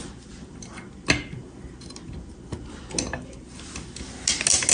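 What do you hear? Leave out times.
Small steel screws and nuts clicking and rattling against a metal frame plate as they are handled and fitted by hand.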